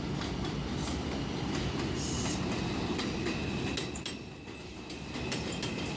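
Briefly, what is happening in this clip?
R142 subway train running past on an elevated steel line: loud, continuous wheel clatter over the rail joints.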